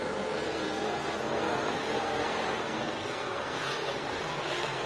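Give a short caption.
Several crate-engine V8 dirt late model race cars running laps together on a dirt oval. The engines swell and fade as cars come past, over a continuous drone from the rest of the pack.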